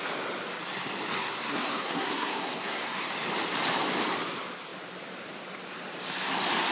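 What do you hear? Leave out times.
Atlantic Ocean surf washing in.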